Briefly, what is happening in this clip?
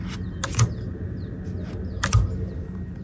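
Pokémon cards being flipped through by hand: a few sharp clicks as the cards are slid and snapped.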